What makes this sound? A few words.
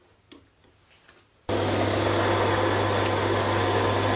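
lathe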